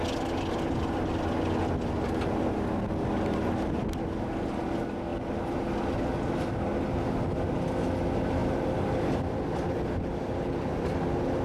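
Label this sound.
diesel locomotive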